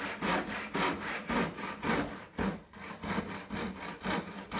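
Handsaw cutting across a timber loft-ladder side rail, with quick, regular back-and-forth strokes. The rail is being cut to length at 90 degrees so a foot can be fitted onto its end.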